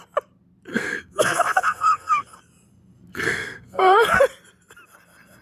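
A man laughing in several breathy bursts, trying to hold the laughter in.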